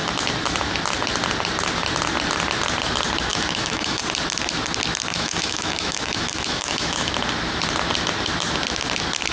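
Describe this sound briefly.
Fingers and nails tapping rapidly on a cell phone in a hard case, held right at a binaural microphone.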